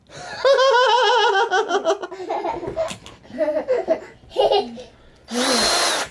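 A high-pitched, wavering laugh for a couple of seconds, trailing off into softer chuckles. Near the end a cordless drill whirs for under a second, spinning a pencil in a sharpener held in its chuck.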